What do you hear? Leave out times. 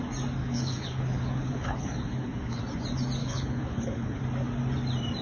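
Funicular car moving along its track: a steady low hum with an even rumble underneath.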